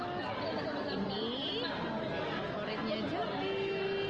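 Indistinct chatter of several overlapping voices in an indoor public space, with no clear words.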